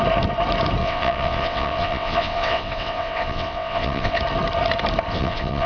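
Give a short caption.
Steady crunching rumble of a 36-inch Coker unicycle tire rolling down a gravel fire road, picked up by a GoPro mounted on the unicycle.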